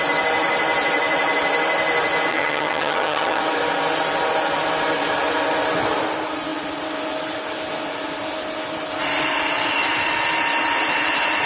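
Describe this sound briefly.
CNC lathe machining a metal part, a steady whine of several tones from the spindle and the cutting tool.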